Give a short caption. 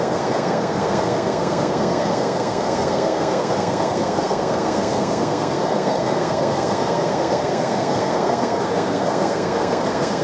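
Freight train of open wagons passing at speed.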